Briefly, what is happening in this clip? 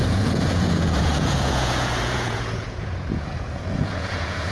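Land Rover 4x4 engine running under load at low speed on a trail, its pitch slowly rising and falling as it pulls, with heavy wind noise on the microphone.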